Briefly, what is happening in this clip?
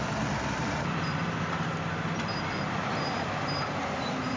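Heavy diesel machinery running steadily: a Volvo wheel loader and a Claas tractor working at chopped-maize loading.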